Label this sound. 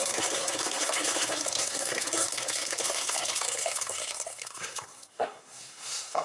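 water tap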